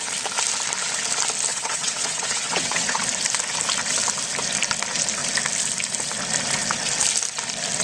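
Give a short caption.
Whole turkey deep-frying in a large aluminium pot of hot oil: the oil bubbles and sizzles steadily, a dense crackling hiss.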